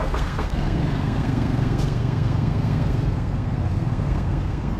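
Road traffic passing close by, a steady low rumble of engines and tyres.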